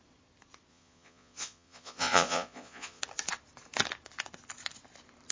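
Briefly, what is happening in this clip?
Foil antistatic bag crinkling and crackling in the hands as it is opened and the wireless card is taken out.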